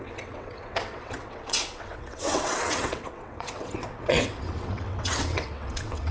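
Close-miked eating sounds: chewing and handling food, with scattered small clicks, a breathy rush of noise near the middle and one sharp knock a little past halfway.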